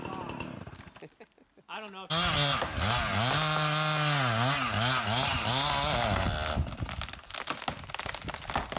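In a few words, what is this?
chainsaw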